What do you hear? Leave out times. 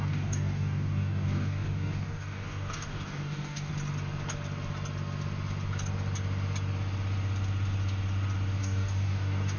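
Tractor engine running steadily under load while pulling a row cultivator, heard from inside the cab, a low even hum with a few faint ticks scattered through it.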